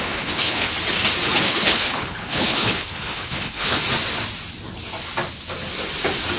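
Bubble wrap rustling and crinkling as it is handled and pulled off a radio-controlled car, coming and going with the hand movements and quieter for a moment about four and a half seconds in.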